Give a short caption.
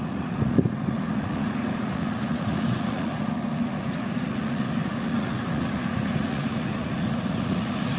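John Deere 975 combine harvester running at work, its engine and threshing machinery making a steady drone with a constant low hum, mixed with a tractor running alongside.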